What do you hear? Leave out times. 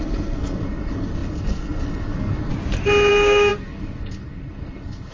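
Steady road and engine rumble heard from inside a moving vehicle's cab.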